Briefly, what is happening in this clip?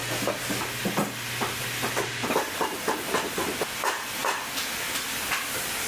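Cobbler's hand tools on a leather boot: a blade scraping and trimming the leather.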